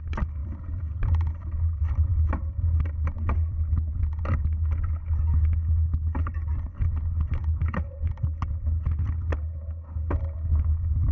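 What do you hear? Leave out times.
Mountain bike riding fast over a rough forest singletrack, heard through an on-bike action camera: a constant low rumble of wind and vibration buffeting the microphone, broken by frequent sharp knocks and rattles as the bike jolts over roots and bumps.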